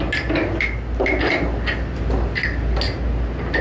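Wooden rhythm sticks clicking and clacking together in scattered, irregular taps, each with a short bright ring.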